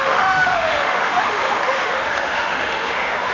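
Audience applauding steadily, with voices in the crowd calling out over the clapping.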